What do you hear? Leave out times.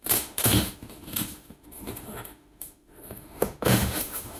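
Cardboard product box being handled and opened: irregular taps, clicks and scrapes of the cardboard.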